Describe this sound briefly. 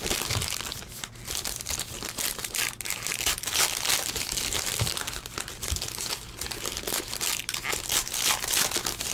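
Foil wrappers of 2018 Panini Classics football card packs being torn open and crinkled by hand, with cards pulled out and handled. The crackling comes in irregular spurts.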